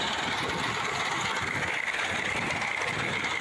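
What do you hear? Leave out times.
Massey Ferguson 240 tractor's three-cylinder diesel engine running steadily at a constant loud level while it powers a front-mounted wheat reaper.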